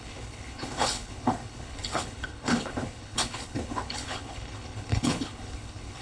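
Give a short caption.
Knife cutting cucumbers on a cutting board: scattered sharp taps and clicks at an uneven pace.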